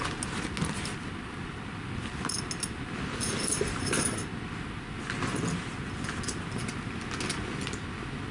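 Metal snap hook and ring on a fabric drawstring pouch clinking and jangling as the pouch is handled and set aside: scattered light clicks, with two brief bursts of jingling about two and three seconds in.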